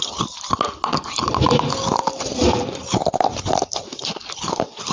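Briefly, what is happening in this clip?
Close-miked eating: a steady run of crisp crunches and chewing as crunchy food is bitten and chewed right at the microphone.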